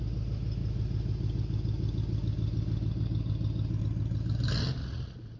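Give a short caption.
Factory Five Cobra replica's carbureted Ford V8 idling steadily.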